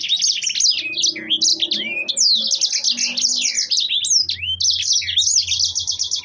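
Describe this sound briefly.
Caged sanger finch singing hard and without let-up: long rolling runs of rapid high chirps, trills and down-slurred notes.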